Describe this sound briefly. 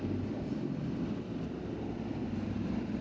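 Electric rapid train running at speed, heard from inside the front car: a steady rumble of wheels on the rails with a low hum.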